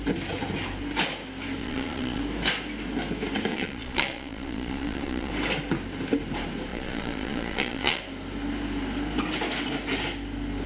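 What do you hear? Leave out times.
Mini excavator running, its engine and hydraulics humming with a tone that rises and falls as the arm works, while the steel bucket scrapes and clanks irregularly through wet clay soil.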